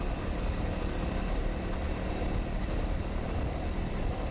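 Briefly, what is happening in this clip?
Off-road motorcycle engine running steadily under way on a rough dirt track, over a heavy, constant rumble of wind and ground noise.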